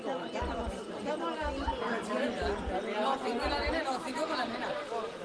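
Several people talking over one another, with a low thump repeating about once a second under the voices that stops about three and a half seconds in.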